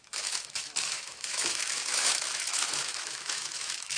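Clear plastic packaging and small zip-lock bags of diamond-painting drills crinkling as they are handled, a dense irregular crackle that starts a moment in.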